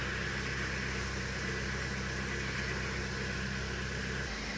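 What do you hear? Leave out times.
A Fiat Croma 2500 TD's 2.5-litre four-cylinder turbo-diesel engine idling steadily, heard from inside the cabin.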